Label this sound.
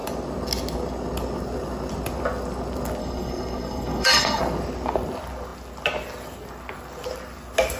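aluminum foil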